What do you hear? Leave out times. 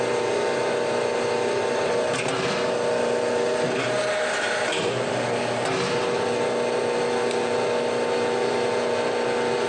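Hydraulic forging press running with a steady, even hum. A few sharp metallic knocks sound as the hot steel block and tongs are worked against the dies.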